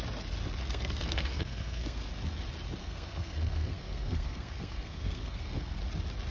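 Heavy rain falling on a car's roof and windscreen, heard from inside the moving car's cabin over a steady low rumble of the engine and the tyres on the waterlogged road.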